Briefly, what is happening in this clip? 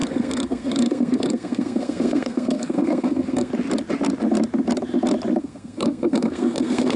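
Rustling, scraping and handling noise from a player moving through dry grass and brush with a camera mounted on an airsoft rifle.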